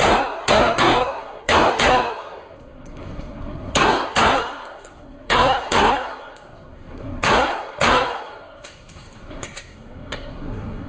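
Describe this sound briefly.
Pistol shots fired mostly in quick pairs, about thirteen in all, each one sharp and ringing in the echo of an indoor range, with short pauses between the pairs.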